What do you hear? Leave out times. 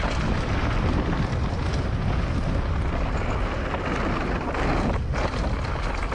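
Mountain bike riding fast down a dirt and gravel trail: wind buffeting the action camera's microphone, tyres rolling over dirt and stones, and short knocks and rattles as the bike goes over bumps.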